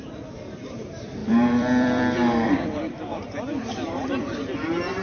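Cow mooing: one loud, long moo about one and a half seconds in, and another starting near the end, over a murmur of men's voices.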